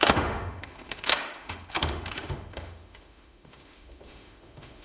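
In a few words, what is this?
door handle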